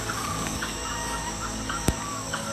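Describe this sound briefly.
Amazon rainforest ambience.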